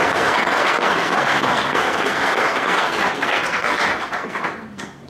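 Audience applauding, many hands clapping together, fading away about four seconds in.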